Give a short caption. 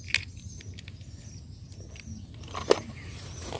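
Light handling sounds of plastic toys: a toy excavator is set into a cardboard box of toy vehicles.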